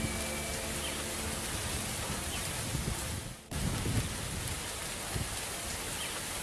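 Heavy rain with low rumbles of thunder: a steady hiss that breaks off for a moment about three and a half seconds in and then comes back.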